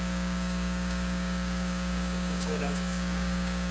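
Steady, faint electrical mains hum from the sound system, with no speech.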